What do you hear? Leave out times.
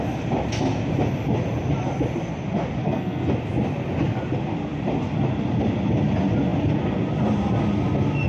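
Electric multiple-unit suburban local train running past close by at speed: a steady rumble with a rapid, uneven clickety-clack of its wheels over the rail joints.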